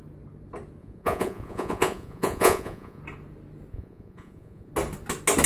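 A plastic blender jug knocking and clattering against a steel mixing bowl as breadcrumbs are tipped out, with a few separate knocks early on and a quick run of clicks and rattles near the end.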